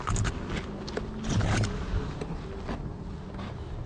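One-wheel electric skateboard climbing a steep dirt slope at a crawl, its hub motor pulling near full current: the tyre scuffs and crunches over loose dirt with a few sharp knocks, the loudest a short rough scrape about one and a half seconds in.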